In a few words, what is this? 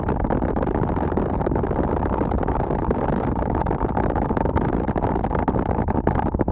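wind noise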